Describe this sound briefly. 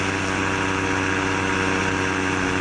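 Gyrocopter in flight, its Subaru EA-81 flat-four engine driving a pusher propeller through an NSI gearbox, running steadily under a rush of airflow.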